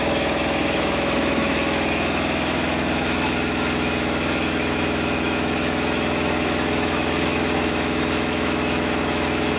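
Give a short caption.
Portable generator engine running at a steady speed, an unchanging engine hum.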